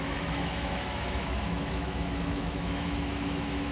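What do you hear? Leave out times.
SANY SY80U mini excavator's diesel engine running steadily under working load.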